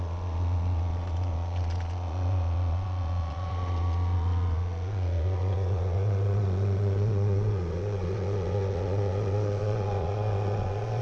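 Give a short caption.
FoodSaver vacuum sealer's pump motor running with a steady hum as it sucks the air out of a bag of meat before sealing.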